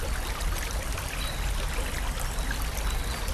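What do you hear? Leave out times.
Steady rush of trickling water, with a low rumble underneath.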